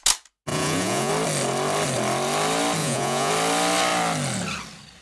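A car engine revving up and down several times, its pitch rising and falling, then fading away near the end. Two short sharp bursts come just before it.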